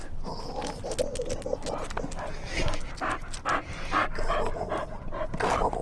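Dog panting in quick, repeated breaths.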